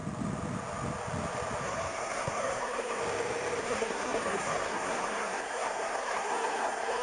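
Electric locomotive hauling passenger coaches passing close by: steady rushing noise of steel wheels on the rails, building over the first couple of seconds as it draws level and then holding. Wind buffets the microphone in the first second.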